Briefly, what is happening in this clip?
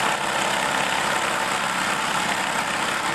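Motor-driven grinding disc sharpening a steel bandsaw blade: the teeth rasp against the spinning disc.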